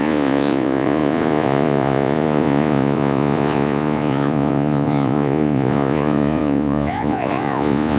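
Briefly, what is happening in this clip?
A tank's engine running loud and steady as the tank drives.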